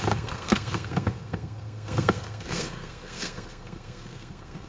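Irregular soft rustling and small clicks of a bagel being handled and eaten, thinning out after about three and a half seconds.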